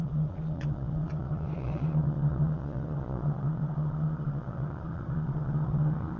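Four-engine military cargo jet flying overhead, its turbofan engines giving a steady roar with a strong low drone.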